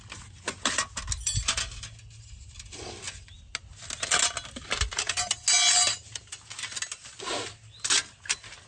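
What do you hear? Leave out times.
Camp gear and packaged food being handled by hand.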